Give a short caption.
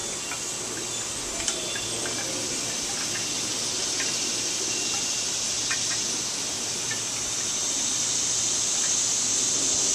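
Male cicada singing.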